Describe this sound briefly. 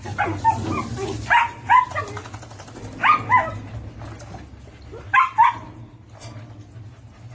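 Dog barking.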